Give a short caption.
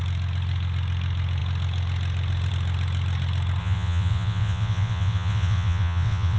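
Light propeller aircraft's piston engine running steadily at low revs with a low, even note.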